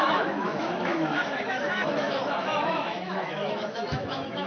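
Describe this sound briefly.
Several people's voices talking and calling out over one another.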